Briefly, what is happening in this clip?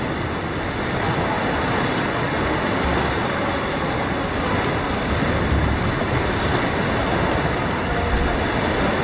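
Sea swell surging and washing through a sea cave: a steady rushing roar of water echoing off the rock.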